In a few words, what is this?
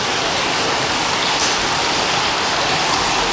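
pouring water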